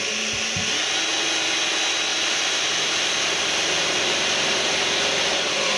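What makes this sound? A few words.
cordless drill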